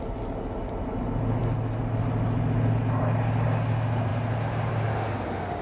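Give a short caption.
Class 43 HST passing at speed: the diesel power car's steady engine hum grows as it approaches.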